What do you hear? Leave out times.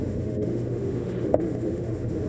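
Steady low hum and background noise.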